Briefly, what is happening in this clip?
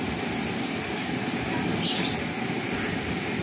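A stove burner running steadily under a large pot of sugar syrup that is heating towards the boil.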